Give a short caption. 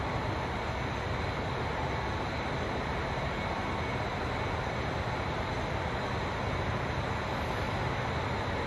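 Diesel limited-express railcar running steadily with a deep, even engine drone, no change in pitch or level throughout.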